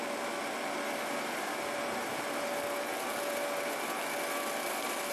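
Steady static hiss from a camera's built-in microphone, with faint steady tones running through it; it drops out for an instant near the end and comes straight back. An unexplained microphone fault, which the owner says has never occurred with this camera before.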